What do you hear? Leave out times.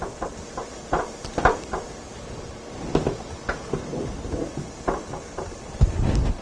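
Utensil scraping and knocking against a mixing bowl and baking pan as sticky gingerbread batter is scooped into the pan: scattered clicks and knocks.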